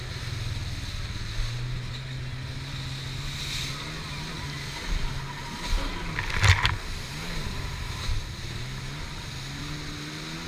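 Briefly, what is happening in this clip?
Kawasaki stand-up jet ski's engine running hard at speed, a steady drone that shifts slightly in pitch, over the hiss of spray and water rushing past the hull.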